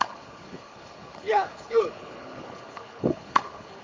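Tennis ball struck by a racket: a sharp pop just after the start and another near the end, with a duller knock just before the second. Two short voice calls come in between.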